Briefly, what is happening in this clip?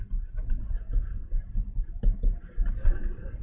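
A pen stylus tapping and scratching on a drawing tablet during handwriting: a run of quick, irregular clicks.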